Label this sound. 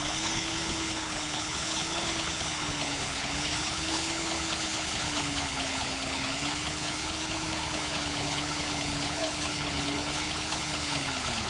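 engine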